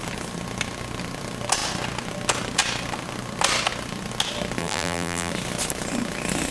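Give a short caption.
A steady low hum and hiss, broken by about eight sharp clicks at irregular intervals.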